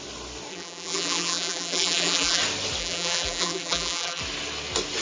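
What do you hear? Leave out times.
Metal slotted spoon stirring spinach, chana dal and potatoes in a sizzling aluminium kadhai, with sharp clinks of the spoon against the pan.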